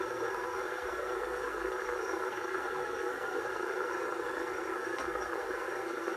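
Disc-shaped fidget spinner spinning flat on a wooden tabletop: a steady soft whir, with one faint click about four and a half seconds in.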